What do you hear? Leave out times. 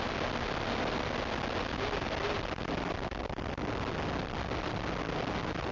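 IMCA dirt modified race car's V8 engine running hard, heard from inside the car.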